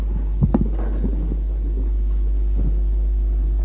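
Steady low electrical hum on an old tape recording of a room, with a quick pair of sharp knocks under a second in and faint scattered room noise.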